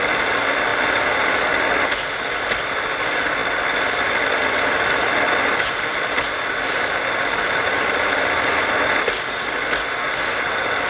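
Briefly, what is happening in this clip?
Battery-powered Hot Wheels track booster motor running steadily.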